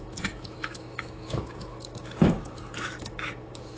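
Light, scattered clicks and scrapes of a metal pick prying at the oiler plate on a Husqvarna 394XP chainsaw crankcase, with one sharper click about two and a half seconds in.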